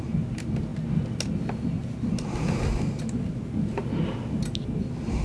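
Light plastic clicks and ticks from a Compaq Presario 1810 laptop's wrist rest being pried at its retaining clips with a small tool: scattered single clicks, with a quick cluster of them near the end.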